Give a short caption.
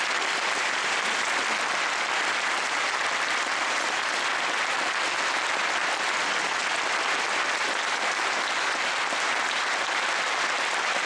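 Audience applauding steadily, a dense, even clapping at a constant level.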